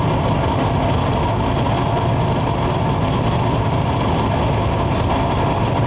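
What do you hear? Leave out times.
A ship's engine running steadily under way: a loud, even low rumble with no change in pitch.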